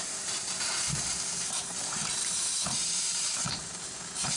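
Steam hissing from a PM Research 2A model steam engine and its small electric boiler, with about six irregular soft thumps as the flywheel is flicked by hand. The engine fails to catch and keep running.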